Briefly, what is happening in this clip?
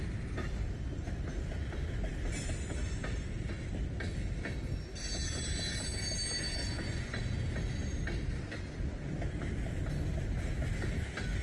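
Empty open-top coal cars of a long Union Pacific freight train rolling past: a steady heavy rumble and rattle, scattered sharp wheel clicks, and a few brief high squeals from the wheels.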